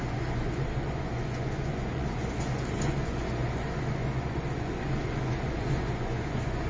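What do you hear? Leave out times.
MTR M-Train electric multiple unit heard from inside the car while running: a steady rumble of wheels on track with a low, even hum.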